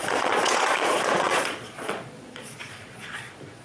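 Clear plastic packaging bag crinkling loudly as it is opened and the holster is pulled out, dropping to faint handling sounds after about two seconds.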